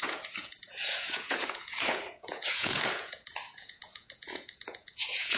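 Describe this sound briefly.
Paper pages of a textbook being turned by hand: a series of soft rustles and swishes.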